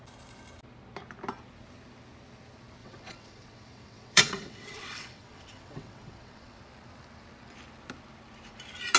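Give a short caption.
A metal spatula knocking and scraping against a nonstick frying pan while a tortilla wrap is pressed and lifted: about half a dozen sharp metallic clanks with a brief ring.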